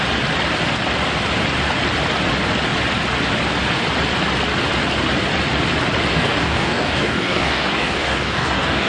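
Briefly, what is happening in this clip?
Fountain water running steadily over pebbles and stones in a shallow channel.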